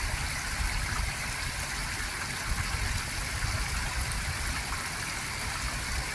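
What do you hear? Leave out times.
Shallow stream water running and trickling steadily over stones, with a few brief low thumps along the way.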